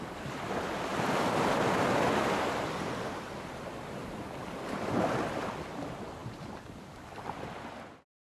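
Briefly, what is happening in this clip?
Surf on a sandy beach: waves washing in and falling back in slow surges, four or so.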